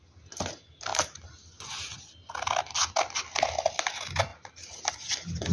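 Scissors snipping through folded paper: a couple of separate cuts, then a quicker run of crisp snips and paper crinkling, with a soft low thump near the end.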